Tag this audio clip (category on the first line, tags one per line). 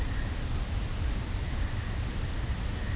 Soundscapes > Nature
raspberry-pi
nature
soundscape
phenological-recording
alice-holt-forest
field-recording
meadow
natural-soundscape